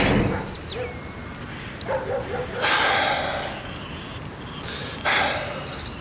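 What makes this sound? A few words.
door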